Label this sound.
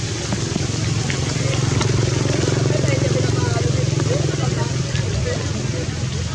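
engine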